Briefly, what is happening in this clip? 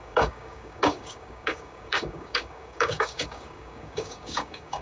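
Handling noises while a kitten is syringe-fed on a towel-covered lap.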